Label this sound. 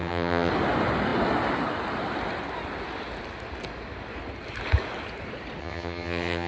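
ocean waves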